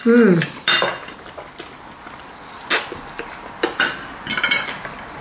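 Metal forks clinking and scraping on dinner plates while eating noodles: a handful of sharp clinks spread over the few seconds, one ringing briefly about four seconds in.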